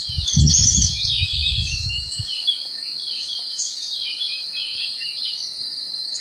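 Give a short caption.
Many small birds chirping and calling in the trees over a steady high insect drone.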